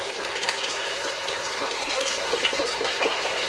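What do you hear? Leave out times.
Toilet tank refilling after a flush, its early-1980s Fluidmaster 400A fill valve running with a steady water hiss and a faint whine.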